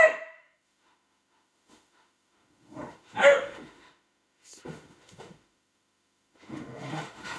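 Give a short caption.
A whippet barking in play.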